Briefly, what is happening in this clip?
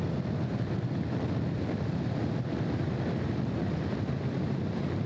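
Honda VFR750's V4 engine running at a steady cruise under a constant rush of wind on the microphone while riding at speed.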